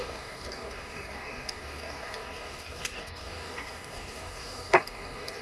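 Two sharp clicks, one just after the start and a louder one about four and a half seconds in, over a steady low rumble.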